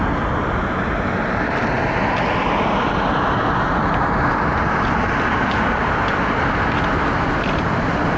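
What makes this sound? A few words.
turboprop aircraft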